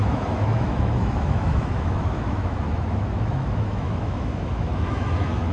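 City street traffic: a steady rumble of cars and engines passing on a busy boulevard, heard from the sidewalk.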